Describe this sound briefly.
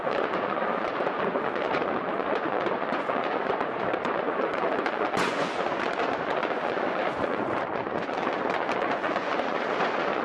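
Many fireworks and firecrackers going off at once, crackling and banging without a break.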